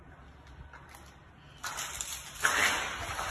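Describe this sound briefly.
Water leaking from above, pouring and splashing down over a mass of icicles.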